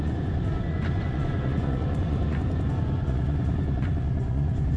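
Steady vehicle engine rumble with wind and road noise, loud and unbroken.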